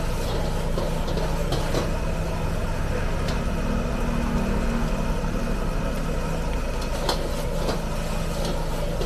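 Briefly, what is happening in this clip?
Stir-frying in a wok over a gas burner: a metal ladle scrapes and clanks against the wok as the vegetables are tossed. Under it is a steady low hum and rush from the burner and kitchen.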